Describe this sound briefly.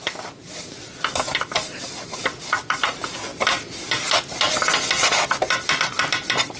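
Towel wetted with alcohol rubbed hard back and forth over a plastic headlight reflector, in runs of quick scratchy strokes, stripping off the chrome finish.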